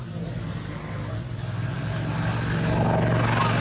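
A low, steady engine drone that grows louder through the second half.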